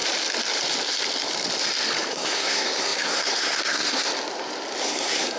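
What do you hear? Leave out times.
Dry leaf tinder rustling and crackling as it is handled and folded into a bundle around a char cloth ember, in uneven swells of rustle with small clicks.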